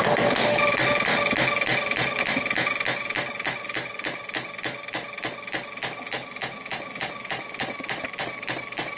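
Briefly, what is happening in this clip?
Polono thermal label printer running a long print job on a roll of 2.25 x 1.25 inch labels. Its feed motor gives a steady whine.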